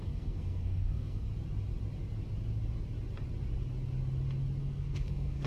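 A motor vehicle's engine running with a low, steady rumble whose note steps up in pitch about halfway through.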